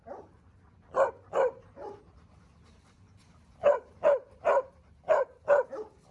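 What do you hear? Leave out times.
A dog barking over and over in quick runs of several barks, broken by short pauses.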